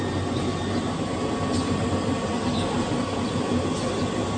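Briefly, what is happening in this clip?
Steady low mechanical rumble and hum with a faint high steady tone, like machinery running.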